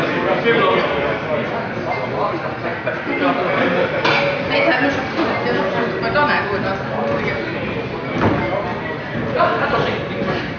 Hosingen, Luxemburg - Hosingen, nature park house, summer fair, beer tent
Auf dem Sommer-Familienfest des Naturpark Hauses in einem Bierzelt.
Der Klang von Stimmen. Im Hintergrund Klänge des Wasserorchesters.
At the summer family fair of the nature park house inside a beet tent. The sound of voices. In the background sounds of the water orchestra.